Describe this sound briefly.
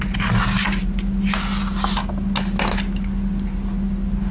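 Pages of a glossy picture book being handled and turned: a few short paper rustles and a light tap, over a steady low hum.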